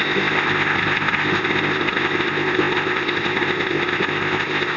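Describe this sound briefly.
DJI Flame Wheel quadcopter's electric motors and propellers, heard from its onboard camera as a steady hum over a constant hiss of prop wash.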